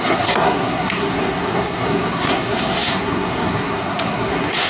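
A few short scraping, rustling handling sounds as a spoon sets lumps of butter onto a roast in a foil-lined tray, over a steady low hum.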